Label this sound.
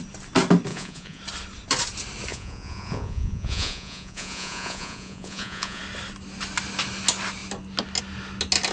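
impact wrench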